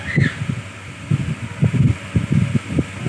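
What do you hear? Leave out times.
Irregular low, dull thumps and knocks.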